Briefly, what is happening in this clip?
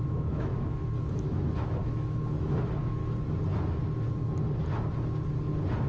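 Stabicraft 2050 aluminium boat running fast through chop.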